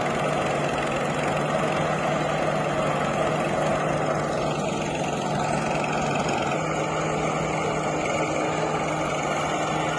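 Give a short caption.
Tractor engine running steadily under load, driving a threshing machine whose drum churns continuously as dried crop plants are fed into it.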